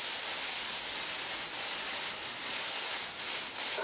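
Thin plastic grocery bag rustling and crinkling as a bunch of celery is pulled out of it.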